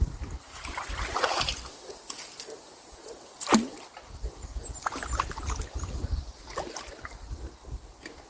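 Shallow water sloshing and splashing as a wader shifts his feet and works a stick through the woody tangle of a beaver dam, with one sharp knock just under four seconds in.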